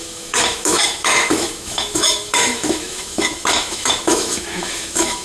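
A steel ladle stirring and scraping fried onion and spice masala in a stainless steel kadai: irregular clanks and scrapes of metal on metal, starting about half a second in, some clanks ringing briefly.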